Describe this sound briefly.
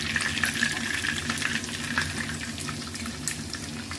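Breaded chicken fillets sizzling and crackling in shallow frying oil, with wooden chopsticks turning them in the pan; the crackle thins out gradually.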